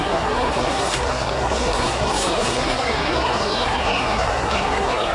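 A small bird singing a rapid run of high chirps from about three seconds in for a couple of seconds, over a steady low outdoor rumble.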